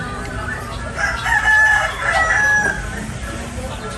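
A rooster crowing once, starting about a second in and lasting nearly two seconds.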